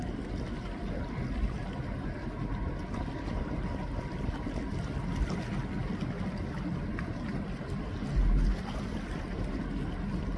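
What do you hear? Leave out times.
Steady wash of water and wind on open water, with a faint steady tone running through it and a few low buffets of wind on the microphone.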